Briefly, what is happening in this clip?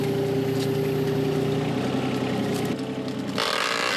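Volvo EC20 mini excavator's diesel engine running.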